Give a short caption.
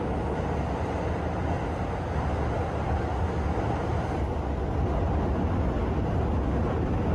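Inside a Toei 10-300 series train car.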